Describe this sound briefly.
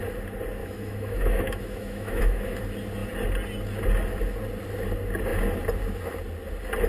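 Small inflatable motorboat running through choppy water: a steady engine drone.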